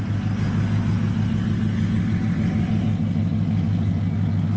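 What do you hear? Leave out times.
Cammed 5.7 HEMI V8 in a RAM 1500 running through a freshly fitted Karnage custom exhaust, a steady, loud low rumble as the truck rolls slowly.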